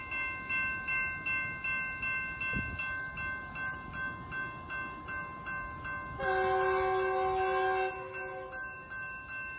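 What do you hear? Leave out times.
Metrolink F125 locomotive's multi-tone horn sounding the grade-crossing signal: long, long, short, long, over the steady ringing of the crossing-signal bells.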